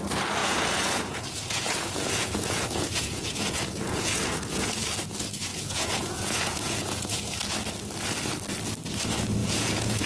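Dry, grainy charcoal cakes crumbling and crushing in the fingers, powder and grit sifting down onto a powdery floor. A steady gritty crackle with sharper snaps every second or two.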